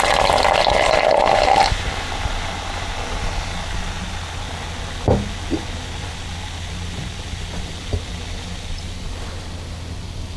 Pouring beer from a glass bottle in to a drinking glass